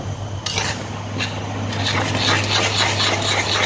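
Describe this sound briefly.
Utensil stirring flour into a butter, sugar and egg batter in a glass bowl.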